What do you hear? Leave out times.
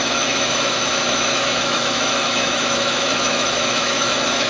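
Metal lathe running steadily while its cutting tool turns down a spinning metal workpiece, a constant machine hum with a few steady whining tones.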